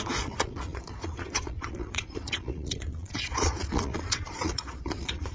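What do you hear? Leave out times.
A man chewing mouthfuls of rice and vegetables: wet chewing and lip smacks with many small clicks, a few moments louder than the rest.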